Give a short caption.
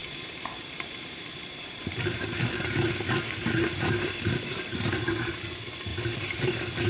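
Masala paste sizzling gently in hot ghee in an aluminium pot.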